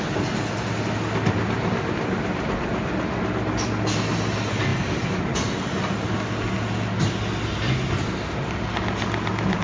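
PE film shrink-wrapping packaging machine running: a steady mechanical hum and hiss, with sharp clacks about three and a half, five and six and a half seconds in, and fast ticking near the end.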